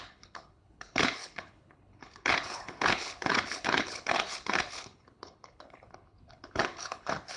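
Hand-pulled cord chopper spinning its blades through garlic and shallots: repeated pulls of the cord give short bursts of plastic rattling and crunching, with a longer run in the middle and quick clicks near the end. It is being pulled while held upside down, which makes the pull stiff.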